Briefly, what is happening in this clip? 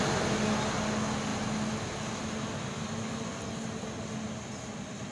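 Concrete mixer truck's diesel engine running as the truck drives away, a steady drone that fades as it moves off.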